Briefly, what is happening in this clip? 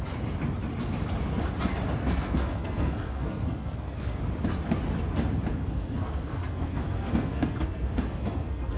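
Freight train's loaded container flat wagons rolling past: a steady low rumble of steel wheels on rail, with frequent irregular clicks and knocks as the wheels run over the track.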